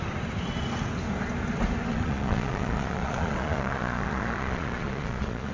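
Passenger train coaches rolling past on departure, wheels on rail, in a steady rumble. In the second half the rear luggage-brake-and-generator power car goes by, its generator running and adding a broad rushing noise.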